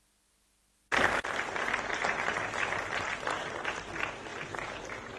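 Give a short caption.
Audience applauding.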